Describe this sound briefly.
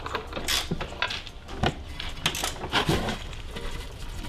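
Scattered metallic clicks and clinks of a ratchet and socket tightening the 18 mm front control arm bolt on a BMW E90's front suspension.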